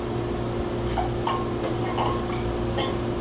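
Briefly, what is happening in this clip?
Metal spoon clinking against a glass jar and basin in short, irregular ticks as syrupy pineapple pieces are spooned into the jar, heard through a TV's speakers over a steady low hum.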